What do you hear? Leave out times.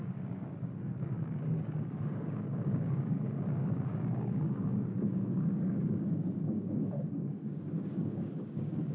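Piston-engined propeller bombers (B-25 Mitchells, twin radial engines) droning steadily as they come in to land.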